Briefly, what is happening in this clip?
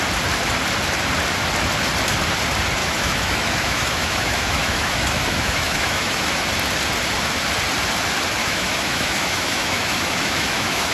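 Heavy rain mixed with small hailstones pelting a wet concrete yard: a steady, dense hiss of countless impacts.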